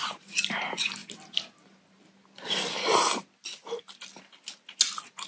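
Slurping and wet mouth sounds of eating naengmyeon, Korean cold noodles in broth: short wet smacks and clicks, with one longer, louder slurp about two and a half seconds in.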